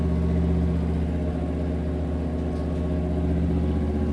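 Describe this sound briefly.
Chevrolet 327 small-block V8, fitted with cast-iron exhaust manifolds, running at a steady speed on an engine dyno while it warms up.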